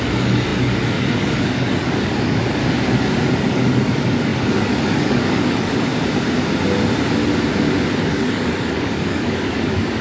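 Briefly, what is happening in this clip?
Steady rumble and hum of a passenger train running in a railway station.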